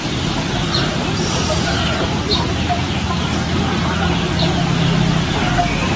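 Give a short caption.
Outdoor ambience: scattered short bird calls, some like chickens clucking, over a low steady hum.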